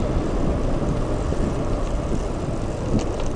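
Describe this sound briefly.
Bicycle riding on pavement, heard from a handlebar-mounted camera: a steady rumble of tyres on the road with light rattles and clicks from the bike.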